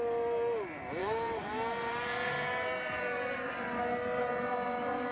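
Several radio-controlled model fighter planes racing past at full throttle, their engines making a high-pitched, steady whine. About half a second in, the main tone dips sharply in pitch twice and recovers as a plane swoops past, and later another tone slides slowly down in pitch as a plane goes by.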